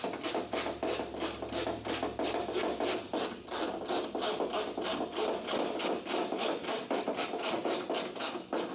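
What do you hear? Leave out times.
Hand tools working on the car's front-end sheet metal: scattered knocks and rattles.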